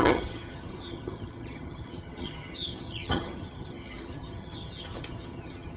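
Two short knocks of a metal cooking utensil against a steel flat-top griddle, the louder about a third of half a second in and another about three seconds in, with birds chirping faintly in between.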